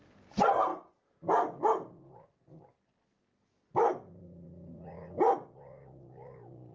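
Young dalmatian–border collie cross barking at her own reflection: about five short, sharp barks, two of them in quick succession. In the second half she grumbles between barks with a long, wavering low growl, a 'talking' sound.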